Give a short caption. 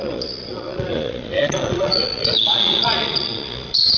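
A basketball being dribbled on an indoor hardwood court in a large gym, with people talking and calling out over it.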